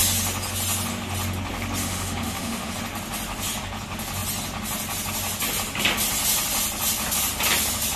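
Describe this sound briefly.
Steel wire clinking and scraping in irregular short bursts as zigzag chain-link fence wires are woven together by hand, over a steady low hum.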